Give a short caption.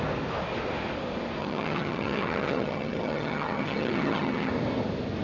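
Airbus narrowbody airliner's twin jet engines at takeoff power on the takeoff roll and climb-out: a steady roar with a high whine that slowly falls in pitch and fades as the jet passes and climbs away.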